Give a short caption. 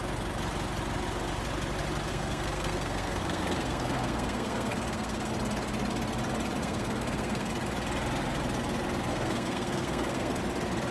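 1923 Ford Model T's four-cylinder side-valve engine running steadily at low speed while the car rolls slowly.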